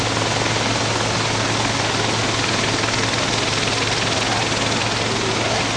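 Air ambulance helicopter coming in low to land on a road: loud, steady rotor and turbine noise with a deep hum underneath.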